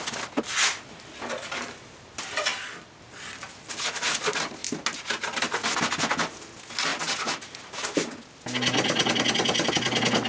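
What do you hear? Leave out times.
Scrapers rasping over mirror glass, stripping off softened mirror backing in a series of short strokes.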